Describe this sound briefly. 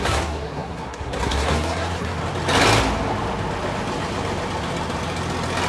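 Tower crane at work: a stretch of site noise with two knocks.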